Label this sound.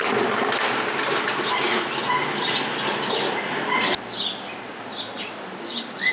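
birds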